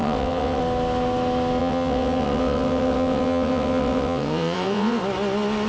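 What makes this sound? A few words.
UTV engine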